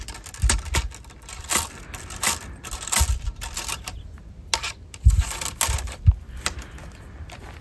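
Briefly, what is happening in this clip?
Irregular small clicks, taps and scrapes from handling a .45 caliber flintlock muzzle-loading rifle held upright for reloading.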